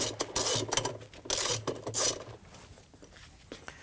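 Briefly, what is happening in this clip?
Socket ratchet on a long extension backing out a top-load washer's wash plate bolt.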